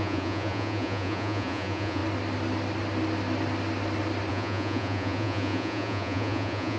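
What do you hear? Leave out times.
Steady machine hum from a running electric motor: a constant low drone with a few steady tones above it and an even hiss, unchanging throughout.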